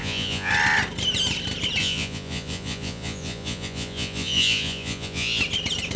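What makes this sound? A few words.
engine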